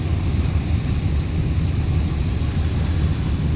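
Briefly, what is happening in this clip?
Steady low rumble of a high-speed catamaran ferry passing on the water.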